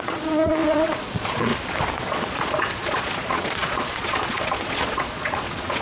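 Outdoor woodland ambience with a short, loud buzz about half a second in, like an insect passing close to the microphone. After it come scattered small clicks, ticks and rustles.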